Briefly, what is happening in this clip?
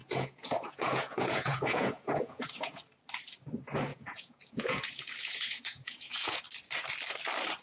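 Plastic wrap and foil card-pack wrappers being torn and crinkled by hand as boxes of hockey cards and their packs are opened, in irregular bursts with short gaps.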